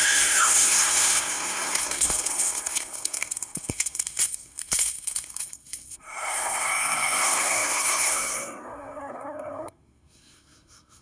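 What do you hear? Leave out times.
Horror film soundtrack at its climax: loud harsh scraping, grinding noise broken by rapid sharp clicks.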